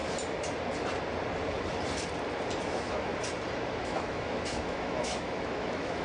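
Steady, loud workshop noise inside a train car under repair, with scattered light clicks and taps from hands and tools on the metal equipment cabinets.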